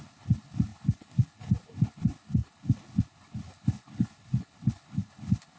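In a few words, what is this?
mouse scroll wheel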